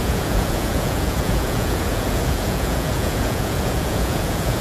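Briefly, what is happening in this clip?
Waterfall: a steady, unbroken rush of falling and running water.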